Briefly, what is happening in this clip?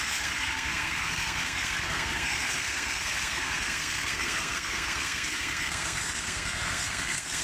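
Small single-cylinder engine of a walk-behind corn cultivator running steadily.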